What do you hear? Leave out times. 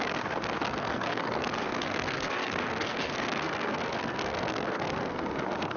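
Loud, steady rush of wind over a microphone mounted low on the side of a moving Chevy Suburban, mixed with the noise of its front tyre rolling on asphalt.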